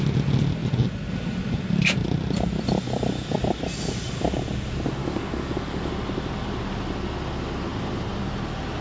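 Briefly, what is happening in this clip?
Heavy diesel machinery running steadily as an excavator's grab lifts a boat hull off a trailer.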